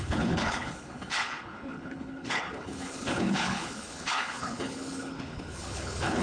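Irregular metal clanks and knocks as heavy steel wheel discs are handled on a stack and a rim is fitted into a lathe chuck and tightened with the chuck key. The loudest clank comes about halfway through, and a low machine hum is heard at the start and again near the end.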